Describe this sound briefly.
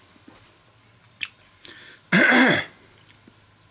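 A person biting into and chewing a raw Bishop's crown pepper, with many small wet, crunchy clicks scattered throughout.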